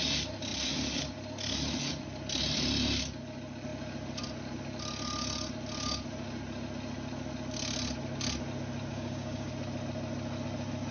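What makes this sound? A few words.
lathe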